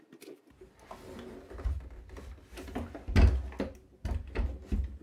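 Clicks, knocks and a few low thumps of a plastic robot vacuum being handled and turned over onto its wheels.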